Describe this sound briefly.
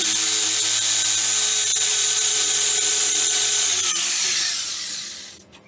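Corded electric drill with a twist bit boring a hole through a small wooden block.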